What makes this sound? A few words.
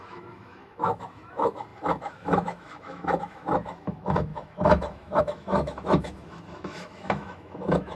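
scissors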